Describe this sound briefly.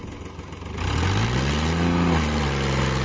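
Tractor diesel engine pulling a trolley loaded with sugarcane.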